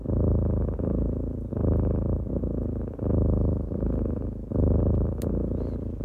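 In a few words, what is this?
cat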